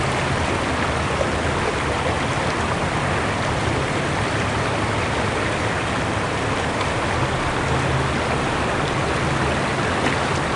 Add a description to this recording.
River bend with rapids, occasional traffic on distant metal bridge.